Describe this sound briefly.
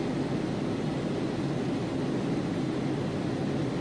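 Boeing 777-300ER's GE90 jet engines running at idle as the airliner taxis slowly in, a steady muffled drone heard through terminal window glass.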